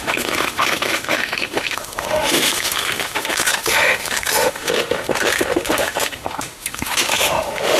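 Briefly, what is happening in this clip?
Close-miked eating of a giant burrito.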